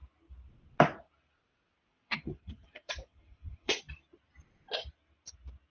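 Irregular short clicks and knocks of handling noise at a desk, the loudest about half a second in, with a low hum that cuts in and out between them through a video call's microphone.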